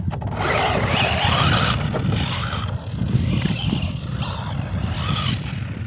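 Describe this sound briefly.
Tamiya TL-01 radio-controlled car's electric motor and drivetrain whining, rising and falling in pitch with the throttle, as it drives on loose dirt, with tyres scraping and crunching on the grit.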